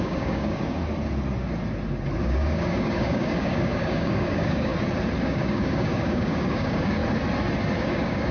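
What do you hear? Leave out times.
Kubota DC-105X combine harvester running steadily as it cuts and threshes rice, its diesel engine under load.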